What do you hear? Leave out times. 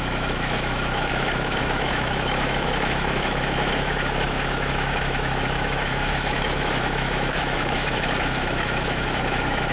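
Motorcycle engine running steadily.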